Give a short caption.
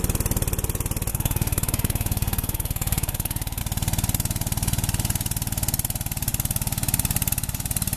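Riding lawn mower's engine running steadily under load while its cutting deck shreds tall brush.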